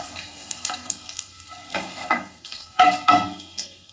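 Wooden spatula scraping and knocking in a kadai of hot frying oil as fried garlic cloves are lifted out into a glass bowl: several sharp knocks with a brief ring, the loudest pair about three seconds in, over light sizzling of the oil.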